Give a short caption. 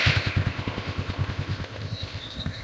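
A motor vehicle's engine passing close by.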